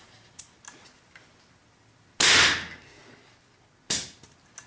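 Home-built multi-shot QEV air rifle firing a plastic valve-stem-cover projectile: one loud blast of air about halfway through, trailing off in a hiss, then a shorter sharp burst about a second and a half later. A few light clicks come before the shot.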